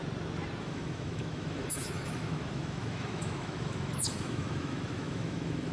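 A baby macaque giving a few brief, very high squeaks that fall in pitch, about two and four seconds in, over a steady low background rumble.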